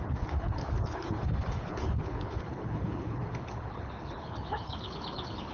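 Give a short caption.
Footsteps of a person and a small dog walking on stone paving slabs.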